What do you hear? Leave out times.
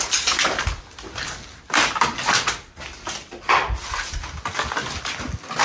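Irregular crunching and scuffing steps on a gritty floor, with short lulls a couple of times.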